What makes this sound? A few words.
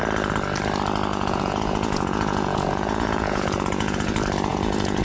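chainsaw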